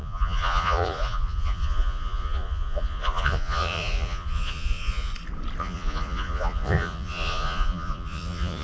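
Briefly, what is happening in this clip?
Sea water sloshing and splashing around a camera held at the surface as a swimmer moves through calm water.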